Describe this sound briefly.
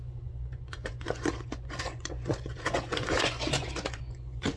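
Paper and small plastic packets crinkling and rustling as the stuffing and desiccant packets are pulled out of a handbag.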